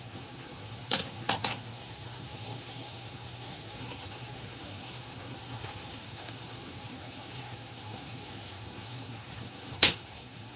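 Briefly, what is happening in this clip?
White wine sizzling and simmering in the hot frying pan used to sear the beef, deglazing and reducing.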